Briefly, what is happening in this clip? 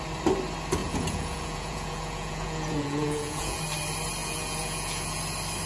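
Rear-loader garbage truck's engine running steadily.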